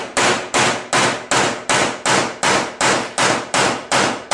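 Rapid, steady hammer blows on the door of a small steel safe, about three a second, each a sharp metallic strike that rings briefly.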